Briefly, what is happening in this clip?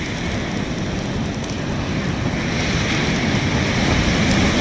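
Ocean surf breaking and washing up the beach, with wind on the microphone.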